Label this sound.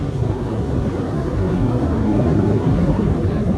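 wind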